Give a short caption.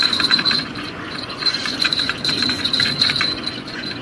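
Night insect chorus: crickets trilling steadily in a high pitch, broken briefly a couple of times, over bursts of rapid clicking from other insects.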